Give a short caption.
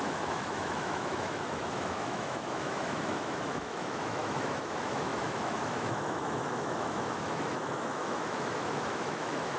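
Stream water rushing over rock ledges and small cascades close by: a loud, steady rush of water.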